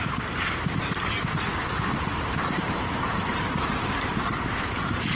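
Horse's hooves thudding on grass turf at a canter, a quick uneven run of low beats.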